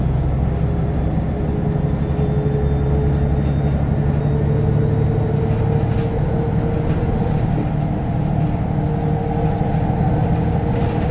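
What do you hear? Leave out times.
MAN NL 283 city bus driving, with its diesel engine rumbling and its ZF automatic gearbox pulling through the gears. A whine climbs in pitch with speed and drops back at each gear change, several times over.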